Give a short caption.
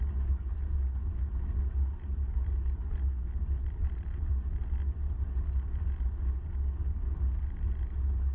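Steady, loud low rumble of wind buffeting the microphone on a moving bicycle, over the hiss of its tyres rolling on a gravel path.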